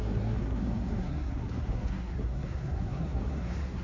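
Car engine and road noise heard from inside a moving car's cabin: a steady, loud low drone.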